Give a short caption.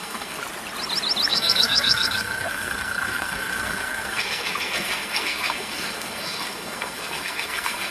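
Amazon rainforest ambience: bursts of rapid pulsing trills come and go.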